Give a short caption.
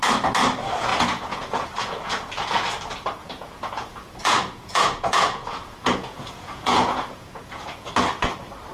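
Staple gun firing broad-backed staples through stretched horticultural polythene into a timber frame, in quick runs of three to six sharp shots with pauses between, as the sheet is fixed along the frame.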